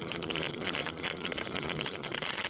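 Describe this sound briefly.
Wind rushing over the microphone of a cyclist riding fast downhill: a loud, steady rush with frequent crackles from buffeting.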